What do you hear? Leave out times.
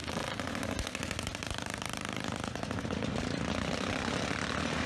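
Motorcycles passing one after another at speed, each engine's pitch falling as it goes by.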